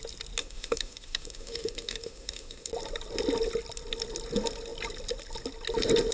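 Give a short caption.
Underwater sound heard through an action camera's waterproof housing: muffled water sloshing and bubbling with scattered sharp clicks and pops, over a steady low hum. A few louder splashy surges come along the way.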